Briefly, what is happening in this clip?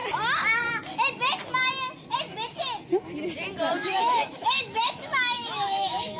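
Several children's voices, high-pitched and overlapping, chattering and calling out excitedly.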